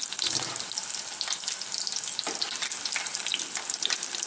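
Rice fritters deep-frying in hot oil in a small aluminium pot over medium heat: steady, dense sizzling and crackling from fritters that have loosened from the pot and are ready to turn. A couple of soft knocks come from a slotted metal spoon moving in the pot.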